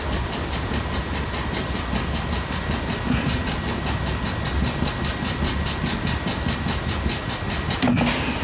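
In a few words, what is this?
pencil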